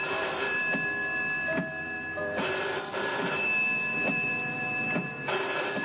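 Eerie suspense film score: sustained high ringing tones over shifting low notes, with a slow low pulse about once a second and a swell of hiss every few seconds.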